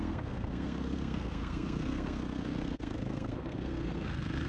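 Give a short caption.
Dirt bike engine running under way, its revs rising and falling with the throttle.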